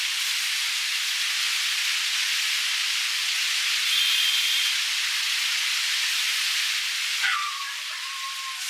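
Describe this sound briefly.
A cotton towel rubbed over wet hair and scalp: a steady hiss of rubbing with several louder, harsher bursts of scrubbing along the way.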